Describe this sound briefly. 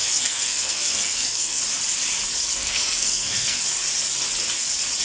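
Flour-coated chicken strips deep-frying in hot oil in a frying pan.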